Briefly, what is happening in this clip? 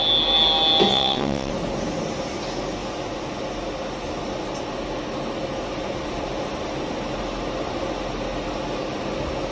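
A Yurikamome rubber-tyred automated train running, heard from inside the car: a steady running noise with an even hum.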